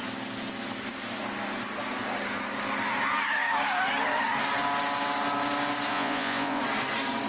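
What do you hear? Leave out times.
Several racing saloon cars passing on the circuit, their engines running hard and overlapping in pitch.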